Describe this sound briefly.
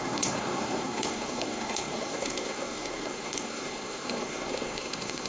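Light metallic clicks and clinks of a small steel-and-brass half-nut mechanism handled by hand, its brass jaws knocking against the steel disc as they pivot.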